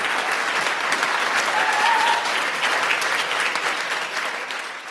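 Audience applauding, a dense spread of clapping that fades out near the end.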